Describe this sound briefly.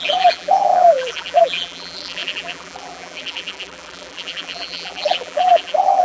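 Spotted dove cooing.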